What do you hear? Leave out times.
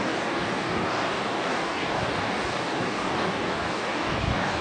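Steady, even rushing outdoor background noise.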